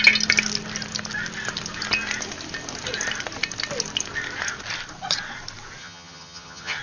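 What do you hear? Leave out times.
Battered pieces deep-frying in hot oil in a metal wok.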